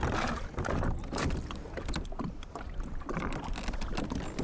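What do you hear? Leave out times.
Fishing kayak being paddled: the paddle blades dip and splash in the water in irregular strokes, with some sharp knocks among them.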